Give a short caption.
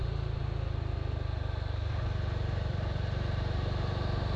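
Motorcycle engine running steadily on the move.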